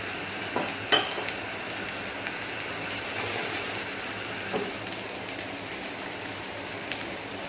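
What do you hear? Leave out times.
Garlic butter sizzling faintly under pav buns toasting in a frying pan, with a few light taps as the buns are handled.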